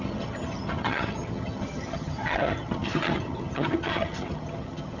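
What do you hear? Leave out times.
Hollow rustling, scraping and light knocks of a stiff Lexan RC truck body being handled and turned over in the hands.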